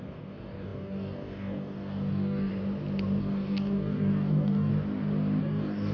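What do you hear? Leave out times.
A motor vehicle passing.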